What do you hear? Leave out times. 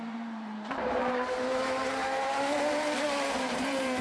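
Open-cockpit sports prototype race car's engine revving hard up through the gears and dropping in pitch on lift-off and braking for bends, over and over.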